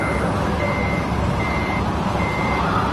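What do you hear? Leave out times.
Remote-control scale truck's sound module playing a reversing beeper: a high beep repeated at a steady pace, over a constant simulated diesel engine rumble.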